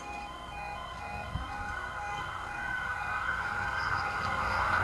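Level crossing warning alarm sounding a steady alternating two-tone pattern, with birds chirping. An approaching train's rumble grows steadily louder from about two seconds in.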